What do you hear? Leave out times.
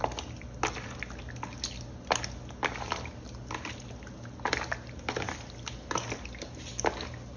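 Wet squelching of a bare hand kneading raw chicken pieces through a thick yogurt and mint-coriander marinade in a plastic bowl.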